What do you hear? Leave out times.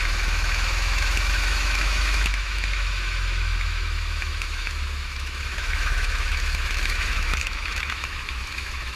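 Kart engine running at track speed.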